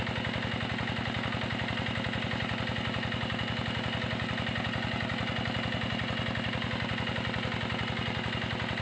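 Small engine running steadily at idle, with a fast, even beat that does not change.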